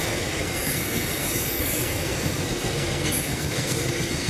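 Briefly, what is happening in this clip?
The last wagons of a long intermodal and steel freight train rolling past.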